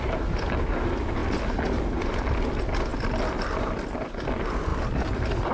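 Mountain bike descending a rough trail: steady wind rumble on the microphone over tyres rolling on rock and the bike rattling.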